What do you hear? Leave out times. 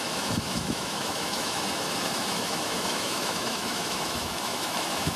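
Steady rushing of a mountain stream cascading over boulders and small waterfalls, with a few brief sharp knocks.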